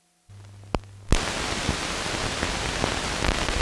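Old film soundtrack noise: a low hum comes in, two sharp clicks follow about a second in, then a steady hiss with scattered crackles and pops, as on the tail of a newsreel print after the narration has ended.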